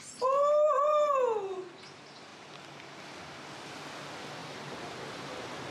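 A woman's long wordless cry of delight, rising a little and then falling away over about a second and a half. It is followed by a steady hiss of sea surf and wind that slowly grows louder.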